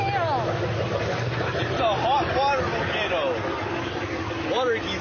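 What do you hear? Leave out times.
Rushing water around a round raft on a whitewater rapids ride, a steady noisy wash.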